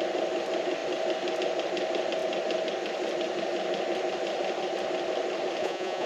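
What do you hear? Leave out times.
A steady mechanical hum, two steady tones over a hiss.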